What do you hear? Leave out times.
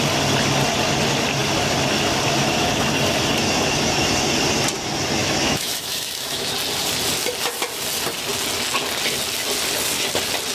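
Battered grouper pieces deep-frying in hot oil in a wok, a steady sizzle.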